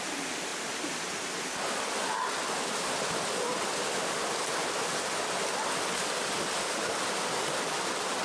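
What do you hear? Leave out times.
Rushing water of a shallow rocky stream running over stones.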